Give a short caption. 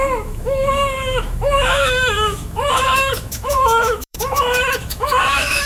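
Newborn baby crying during its bath.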